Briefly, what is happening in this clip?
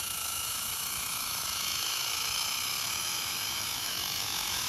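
Laser marking machine engraving a copper-clad PCB.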